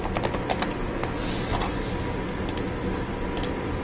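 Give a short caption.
Computer keyboard typing.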